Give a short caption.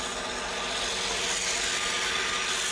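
Union Pacific rotary snowplow train working through deep snow: diesel locomotive engines running hard under a steady rush of snow being cut and thrown by the rotary. It grows steadily louder as the train closes in.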